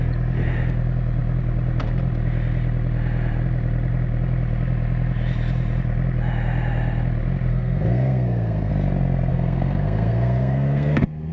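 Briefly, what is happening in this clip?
Suzuki GSX-R sportbike engine idling steadily, running cleanly now that its sticking secondary throttle valve actuator has been freed.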